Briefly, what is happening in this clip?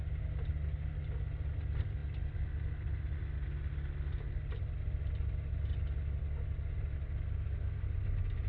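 Rotax 503 two-stroke twin engine of a Beaver RX 550 ultralight running at low taxi power, propeller turning.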